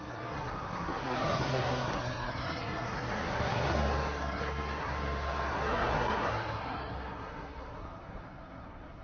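A rushing noise that swells and fades three times, with peaks about 1.5, 4 and 6 seconds in, over a low steady hum, then dies down near the end.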